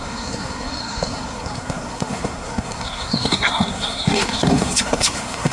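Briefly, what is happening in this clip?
A horse's hooves cantering on a sand arena, muffled thuds in a rolling three-beat rhythm.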